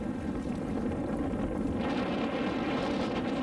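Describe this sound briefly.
Small motor launch's engine running steadily under way, a droning hum with wind noise on the microphone and the rush of water.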